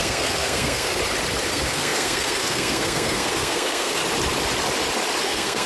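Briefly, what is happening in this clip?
Waterfall spilling and spraying down a steep rock face: a steady rush of falling, splashing water.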